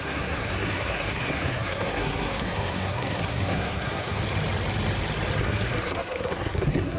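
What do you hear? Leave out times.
Toyota Innova petrol four-cylinder engine idling steadily, heard close up over the open engine bay; it runs smoothly after a cylinder head overhaul.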